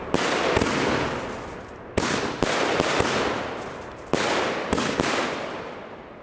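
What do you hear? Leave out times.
Pyroland 'Bär Bock' firework battery firing shot after shot of strobe stars.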